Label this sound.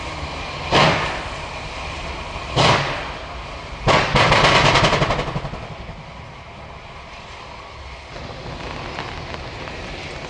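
steam locomotive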